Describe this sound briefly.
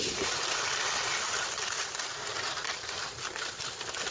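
Skis sliding and scraping over packed snow, with wind buffeting the microphone: a steady rushing noise with small scrapes through it.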